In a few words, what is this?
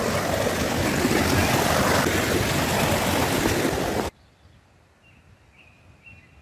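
stream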